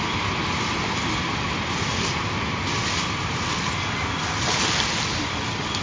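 Steady outdoor background noise: an even hiss with a faint steady tone in it, swelling briefly twice.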